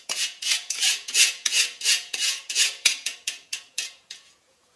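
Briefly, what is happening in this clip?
Metal spoon scraping flour and ground hojicha through a fine stainless-steel mesh sieve in quick repeated strokes, broken by a few short pauses.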